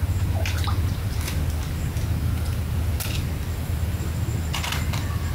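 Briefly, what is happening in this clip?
Near quiet: a low steady hum with a few faint, scattered clicks and light handling noise from hands working a cantelan shrimp snare and its thin rod.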